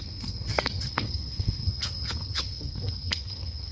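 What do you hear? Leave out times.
Forest ambience: a steady high-pitched insect drone, with scattered short clicks and chirps.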